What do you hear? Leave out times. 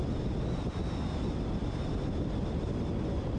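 Steady road noise from a car travelling at motorway speed: tyre roar and wind rush.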